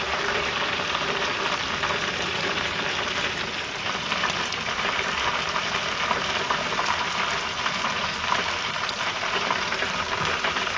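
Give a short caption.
Chicken pieces deep-frying in hot oil.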